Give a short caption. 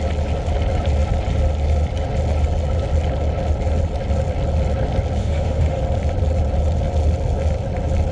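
Steady rush of wind on an action camera's microphone, with tyres rolling over a gravel track, while riding a mountain bike.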